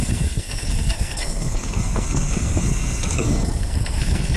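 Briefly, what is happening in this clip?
Wind buffeting the microphone while riding a mountain bike downhill on a dirt singletrack. The tyres rumble over the trail, and the bike makes scattered rattles and clicks.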